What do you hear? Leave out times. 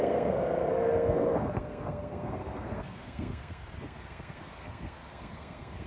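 Road traffic on a wet street: engines and a steady hiss of tyres on the wet road.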